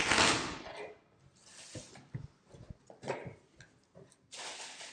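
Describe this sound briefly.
Packing tape torn off a cardboard shipping carton.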